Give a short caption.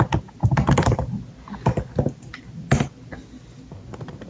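Typing on a computer keyboard.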